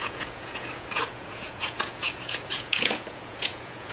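Steady hiss of heavy rain. Over it, a dozen or so irregular light clicks and taps of a cutting die and cardstock being handled and positioned at the craft table.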